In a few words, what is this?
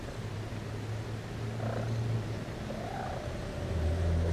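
cat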